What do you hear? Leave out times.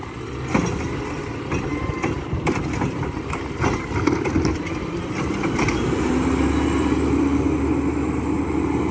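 Mack LEU garbage truck's natural-gas engine running as it pulls up.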